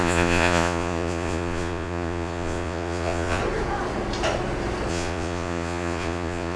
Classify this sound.
Soundscapes > Indoors